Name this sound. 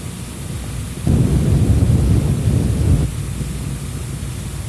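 wind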